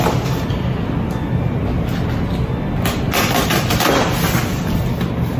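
A sharp kitchen knife slicing through the packing tape on a cardboard box, giving a few short rasps about three and four seconds in.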